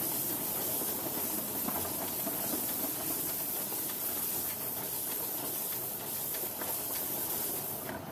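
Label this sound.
steam locomotive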